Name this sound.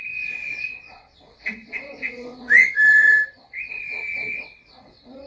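whistle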